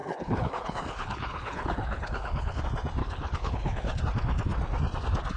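Footsteps and rattling paintball gear of a player on the move, in quick irregular crunches and clatters over a steady low rumble.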